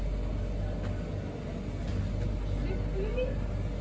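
Steady low electrical hum in a shop, with faint indistinct voices in the background.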